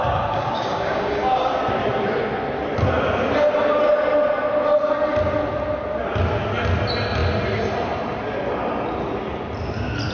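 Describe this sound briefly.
A basketball being dribbled on a hardwood court in a large gym, with players' and spectators' voices calling out over it.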